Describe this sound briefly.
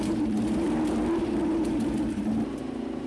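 Porsche 908/3's three-litre flat-eight racing engine, first running at a wavering raised idle while the car stands still.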